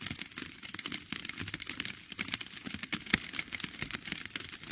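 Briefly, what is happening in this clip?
Steady rain falling: a dense stream of small drop taps with louder single drops hitting now and then.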